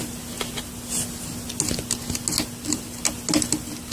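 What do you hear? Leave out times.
Sparse, irregular light clicks and taps of a metal loom hook against the plastic pegs and stretched rubber bands of a Rainbow Loom as bands are hooked and looped.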